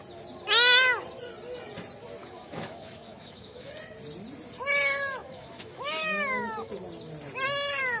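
Kitten meowing repeatedly, each meow short and rising then falling in pitch. Two come about a second apart, then after a pause of about four seconds three more follow, each over a second apart.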